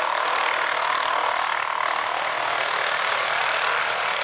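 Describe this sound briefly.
MD-520N NOTAR helicopter's single turboshaft engine and rotor running steadily during a landing: a continuous loud whining, buzzing noise with a few steady high tones over it.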